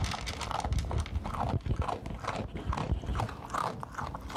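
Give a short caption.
A dog eating dry kibble from a bowl: rapid, irregular crunching and chewing throughout.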